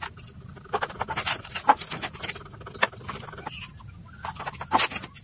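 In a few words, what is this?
masking tape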